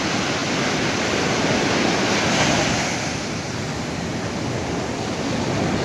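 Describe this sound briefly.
Ocean surf breaking on a sandy beach, waves washing in and drawing back.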